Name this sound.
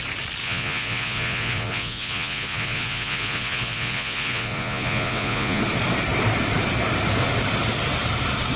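motorcycle engine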